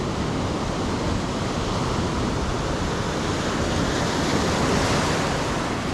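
Ocean surf breaking on a beach: a steady rush of waves that swells slightly about four seconds in.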